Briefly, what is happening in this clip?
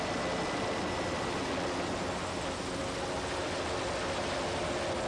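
Helicopter engine and rotor running steadily in flight, heard from inside the cabin as a loud, even drone.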